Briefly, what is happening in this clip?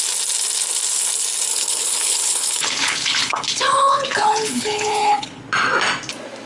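Chicken karaage (floured chicken thigh pieces) deep-frying in hot oil in a frying pan.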